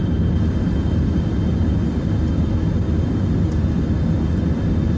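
Airbus A320-200 jet airliner: a steady, even low rumble that holds the same level throughout.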